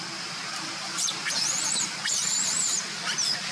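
Baby macaque crying: a string of high, wavering squeals that starts about half a second in and keeps going.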